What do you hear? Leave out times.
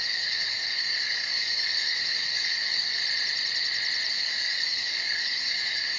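A steady, shrill chorus of night insects.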